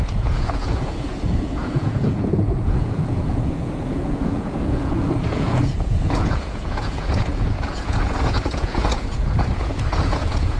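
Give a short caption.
Mountain bike riding fast down a dirt and gravel trail: wind rushing over the microphone, tyres rolling over the ground, and the bike rattling and knocking over bumps.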